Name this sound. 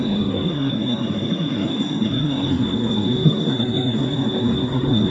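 freight train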